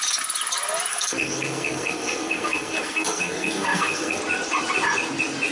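Rapid high-pitched chirping, repeated evenly about five times a second, that begins about a second in, with scattered light clicks.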